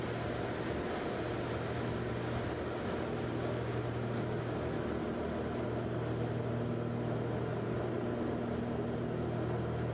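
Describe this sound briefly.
Light aircraft's piston engine and propeller droning steadily, heard inside the cockpit with airflow noise. The deep hum wavers briefly a couple of times.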